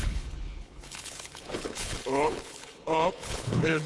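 A low rumbling noise that dies away about a second in, then a voice giving three short, strained wordless cries.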